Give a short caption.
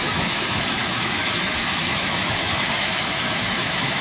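A steady, loud hiss with no rhythm or change in level. It begins abruptly and holds unchanged throughout.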